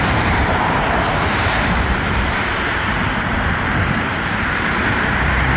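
Steady rushing noise with no clear pitch, with a low rumble swelling near the end.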